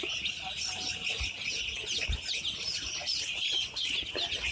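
A large flock of seven-day-old chicks peeping, a dense, faint chorus of many short high chirps overlapping without pause.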